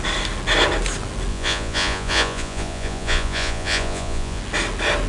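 Felt-tip marker drawn across paper in a run of short, faint scratchy strokes, two or three a second, as short straight lines are traced.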